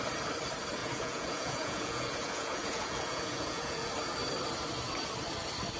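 Batter-coated potato vadas deep-frying in a large kadhai of hot oil: a steady, even sizzle.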